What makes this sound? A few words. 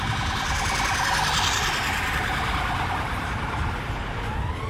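siren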